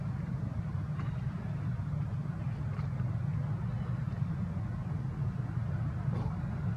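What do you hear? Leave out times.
Steady low rumble.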